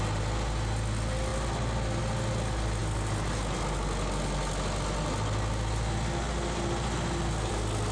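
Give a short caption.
Unimog engine running steadily, heard from inside the cab as the truck crawls over a rutted dirt track.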